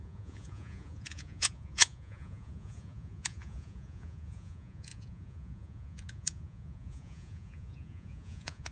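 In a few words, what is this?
pistol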